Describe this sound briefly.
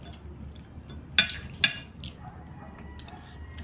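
Metal spoon and fork clinking against a plate while eating: a string of sharp clinks.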